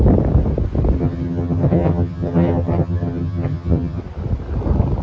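Wind buffeting the microphone in uneven gusts on a ship's open deck at sea, over the rush of sea water alongside the hull.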